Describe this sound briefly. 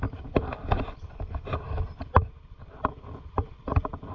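Small motor scooter engine running at low speed, with frequent sharp knocks and rattles as the bike jolts over a rough dirt track.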